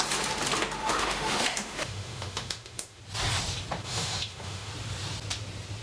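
Plastic carrier bags rustling and things being set down on a kitchen counter: a quick run of clicks, knocks and crinkles. About one and a half seconds in, the sound changes abruptly to a quieter steady room hum with a few scattered taps.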